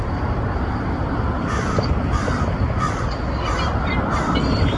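A crow cawing repeatedly, a string of short harsh calls starting about one and a half seconds in, over steady low background rumble.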